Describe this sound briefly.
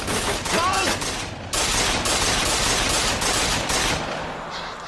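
Rapid gunfire.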